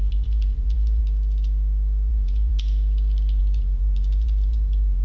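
Typing on a computer keyboard: quick runs of key clicks, one keystroke a little louder about two and a half seconds in, over a steady low mains hum.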